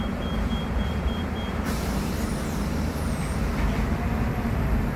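Cabin sound inside a Scania K250UB midibus: its five-cylinder Scania DC09 diesel running steadily, heard from the rear seats. A quick run of short high beeps, about four a second, sounds over the first two seconds. The sound changes abruptly about two seconds in.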